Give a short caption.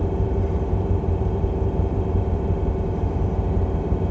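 The 90 class locomotive's diesel engine runs steadily in the cab.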